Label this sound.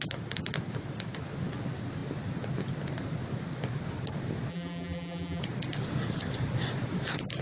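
clicks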